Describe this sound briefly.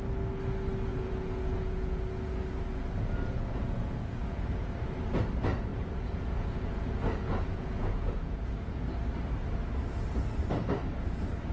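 Kintetsu Ikoma Line electric train running, heard from inside the driver's cab: a steady rumble of wheels on rails, with a sharp click now and then.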